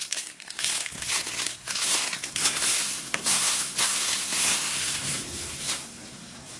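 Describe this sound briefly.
Laundry being hand-washed in a sink: wet, soapy cloth scrubbed and rubbed together with scratchy, sloshing sounds, with water running from a tap.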